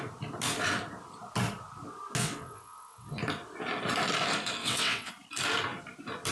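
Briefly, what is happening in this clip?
Plastic K'nex rods and connectors clicking and rattling as they are handled and snapped together, with irregular sharp clicks between stretches of rustling.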